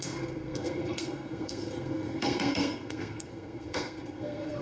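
Metal fork and spoon clinking and scraping against a ceramic bowl while stirring a thick vegetable and flour batter, with scattered clicks and a louder cluster of clinks about two and a half seconds in. A steady low hum runs underneath.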